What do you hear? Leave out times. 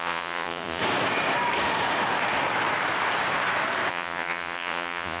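Hockey spectators in an ice rink shouting and cheering as a steady din, cut by sharp knocks of stick and puck.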